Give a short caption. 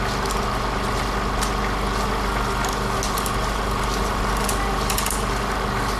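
Film projector running: a steady whirring hum with scattered clicks and crackle.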